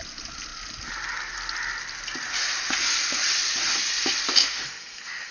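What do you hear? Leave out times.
Ginger-garlic paste frying in hot oil and onions in an aluminium pot.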